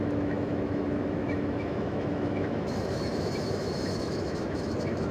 Soundscapes > Urban
Unloading dock, hudge unloading crane, conveyor belt. General ambiance.